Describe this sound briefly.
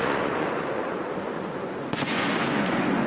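Aerial fireworks display.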